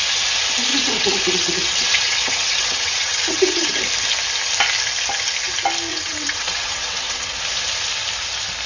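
Diced vegetables sizzling in hot oil in a frying pan as they are scraped in from a bowl with a wooden spoon. There are two sharp knocks about three and a half and four and a half seconds in, and the sizzle eases a little near the end.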